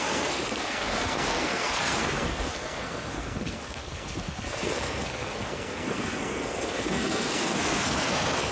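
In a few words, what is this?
ocean waves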